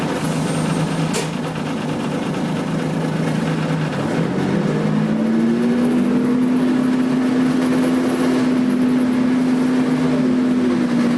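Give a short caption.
Volvo B10BLE bus's diesel engine heard from inside the cabin.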